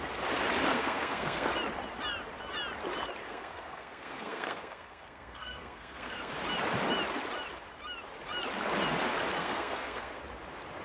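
Ocean surf, with waves breaking and washing in repeated surges, and two flurries of short, high bird calls over it.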